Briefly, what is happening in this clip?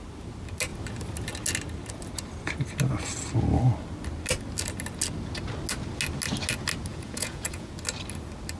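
Lock pick and tension wrench working the pins of a 5-pin Medeco high-security cylinder: irregular small metallic clicks and ticks, a few much sharper than the rest, as the pins are lifted and turned toward a set.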